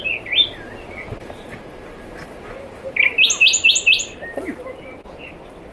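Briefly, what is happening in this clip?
Songbirds singing.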